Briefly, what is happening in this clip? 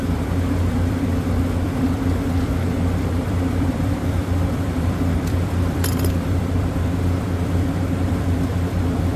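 Refrigeration compressor rack running: a loud, steady low machine hum.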